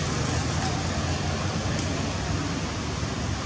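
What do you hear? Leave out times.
Steady background noise with a low rumble and no distinct events.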